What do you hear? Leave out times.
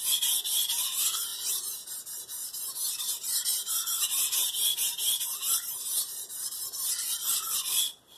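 Steel santoku blade being stroked rapidly back and forth on a Shapton Pro 1000-grit whetstone, a rhythmic rasping scrape, while raising a burr on the edge.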